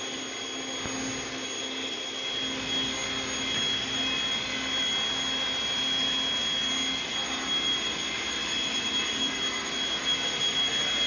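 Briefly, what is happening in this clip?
Haas CNC mill's spindle running under a 40 hp spindle drive being tested.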